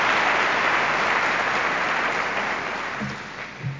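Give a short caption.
Audience applauding to welcome a speaker to the stage.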